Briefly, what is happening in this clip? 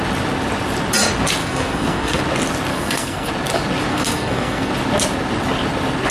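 Two people chewing and eating with wet mouth sounds, with about half a dozen short sharp smacks or clicks, over steady background noise.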